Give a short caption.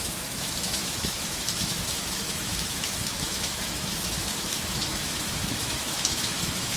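Heavy rain pouring down in a steady hiss.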